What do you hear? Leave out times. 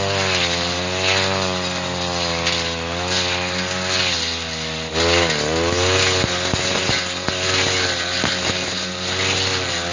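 Backpack brush cutter engine running under load, its pitch wavering as the blade works through thick grass.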